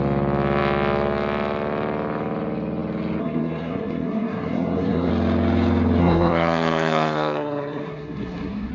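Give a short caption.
Propeller-driven piston-engine airplanes.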